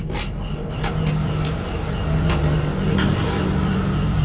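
Insulated electrical wire being handled and rubbed against the bench and a plastic junction box, with a few light clicks, over a steady low rumble.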